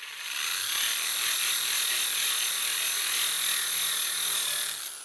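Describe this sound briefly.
Corded electric drill driving a hole saw through plywood.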